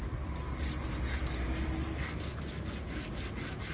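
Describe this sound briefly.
A knife scraping the scales off a large rohu fish in quick repeated strokes, the blade rasping along the skin as scales tear loose. A steady low rumble runs underneath.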